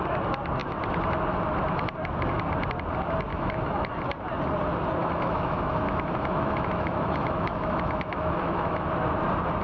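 A Neoplan AN440 city bus running steadily at speed, heard from inside the cabin: constant engine and road noise with a faint steady whine and frequent light rattling clicks.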